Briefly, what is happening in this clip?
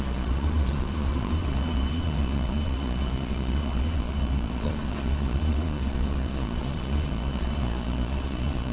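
FGC electric commuter train heard from inside the car while running at speed: a steady low rumble of wheels on rail.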